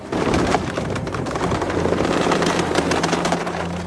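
Steady rushing, crackling noise of a reed boat at sea in the dark, with a low steady drone joining about halfway through.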